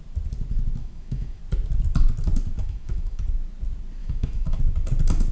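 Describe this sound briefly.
Typing on a computer keyboard: a quick, irregular run of keystroke clicks with dull thuds under them.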